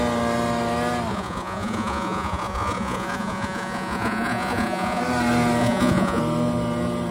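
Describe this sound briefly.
Snowmobile engine revving hard as the sled carves through deep powder, its pitch rising and falling with the throttle.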